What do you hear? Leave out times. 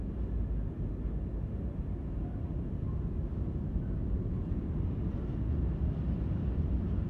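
Container freight train rolling past.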